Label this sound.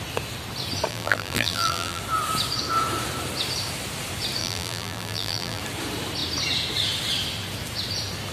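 bird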